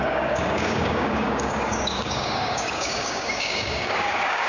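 Live basketball play in a gym: the ball bouncing on the court and sneakers squeaking in short high chirps, over the chatter of the crowd.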